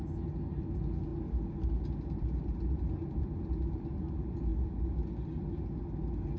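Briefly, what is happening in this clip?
Cabin noise of a Boeing 737-800 taxiing: the steady hum of its CFM56 engines at idle over a low rumble from the wheels rolling on the taxiway, with occasional bumps.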